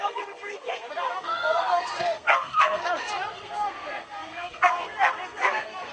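Indistinct shouting and calls from footballers and touchline spectators while play goes on, with several short, sharp loud calls about two seconds in and again near the end.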